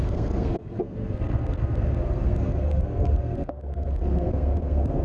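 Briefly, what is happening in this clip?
Loud, steady rumble of wind and road noise on the microphone of a GoPro mounted on a moving bicycle.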